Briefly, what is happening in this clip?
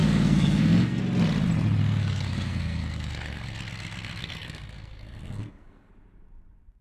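Three short high chirps.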